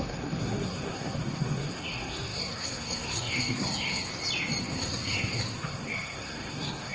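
An added nature-sound track: a steady high insect trill, with a run of short falling bird-like chirps over a soft background hiss.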